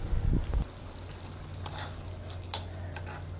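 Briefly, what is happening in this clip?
Metal ladle stirring papaya simmering in a wok, with a few sharp clicks of the ladle against the pan over a faint frying sizzle.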